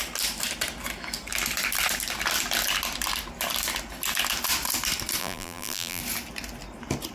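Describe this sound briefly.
Plastic snack packet crinkling and crackling as it is torn open and worked by hand.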